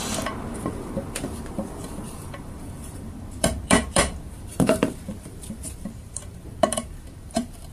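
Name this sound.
screw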